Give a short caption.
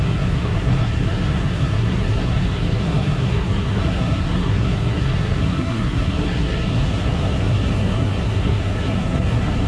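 Helicopter in flight heard from inside the cockpit: a loud, steady drone from the rotor and engine, with a thin, level whine above it.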